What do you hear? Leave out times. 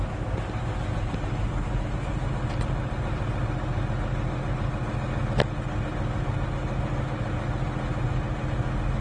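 Heavy vehicle engine running steadily with a low drone.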